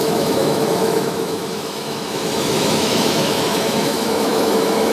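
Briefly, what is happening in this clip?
Vacuum cleaner running steadily as its hose wand sucks aquarium gravel out of a shag rug.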